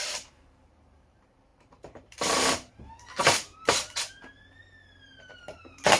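Cordless screwdriver running in several short bursts as it backs screws out of a power inverter's metal case, with a fainter whine in the middle that rises and then falls in pitch.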